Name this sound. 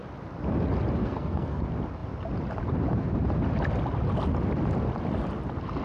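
wind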